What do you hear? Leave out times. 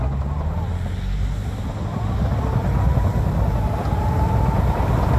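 Cat 953D track loader's diesel engine running under work, its revs rising and falling.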